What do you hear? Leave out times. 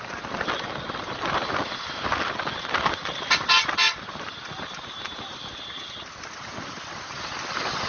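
Road and wind noise from a moving bus, taken at its open window, with vehicle horns sounding.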